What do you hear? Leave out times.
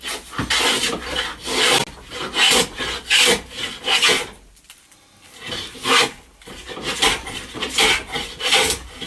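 Stanley 45 combination plane cutting along a wooden strip for a picture frame, blade shaving the wood in quick repeated push strokes.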